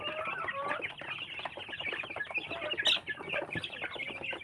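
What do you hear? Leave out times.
A flock of Barred Plymouth Rock chickens feeding at plastic troughs: clucking calls over a dense, rapid tapping of beaks pecking feed.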